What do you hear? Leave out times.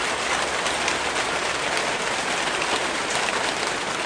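Steady rainfall: a dense, even hiss made of countless small drop impacts, unchanging throughout.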